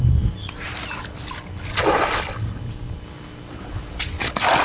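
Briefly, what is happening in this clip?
Pond water sloshing and splashing in three short bursts, as the water is disturbed during crab-trap harvesting.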